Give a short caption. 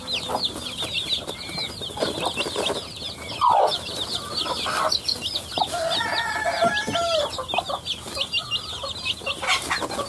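Chicks peeping in a continuous high-pitched chorus while the mother hen clucks in short low calls as they feed together.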